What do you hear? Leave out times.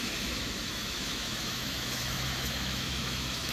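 Road traffic passing on wet asphalt: car tyres hissing on the wet surface over low engine noise, swelling as vehicles come closer.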